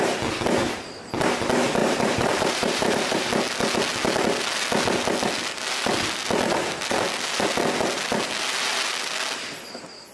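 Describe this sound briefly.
Manga Fireworks 'Double Trouble' consumer fireworks cake firing.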